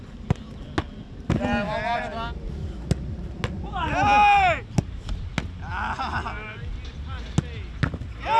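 Several sharp thuds of a football being kicked and caught during goalkeeper drills, with loud drawn-out shouts between them, the loudest in the middle and near the end.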